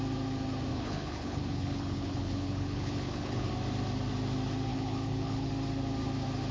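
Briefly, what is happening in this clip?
FIAT 640 tractor driving a wheat thresher, the tractor's diesel engine and the threshing machine running together under load as a loud, steady drone. The engine pitch dips slightly and recovers a few times.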